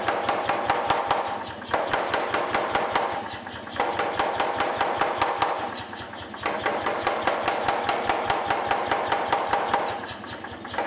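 Power hammer pounding a hot stainless steel fork blank in rapid, even blows, forging in just behind the tines to flare them into a U shape. The blows come in four runs with brief pauses, and the hammer's motor hums throughout.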